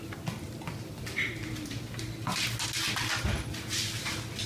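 A dog's claws clicking and scrabbling on a wooden parquet floor, a quick run of sharp clicks about halfway through, with one dull thump among them.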